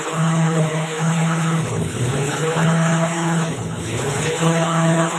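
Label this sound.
power tool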